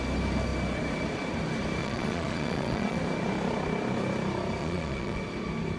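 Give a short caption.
MD 902 Explorer air ambulance helicopter taking off.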